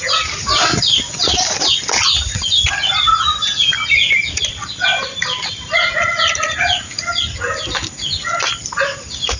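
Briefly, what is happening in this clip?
Chickens clucking faintly and steadily, with a rooster crowing.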